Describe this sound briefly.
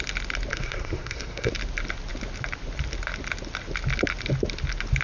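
Muffled underwater sound heard through a submerged camera.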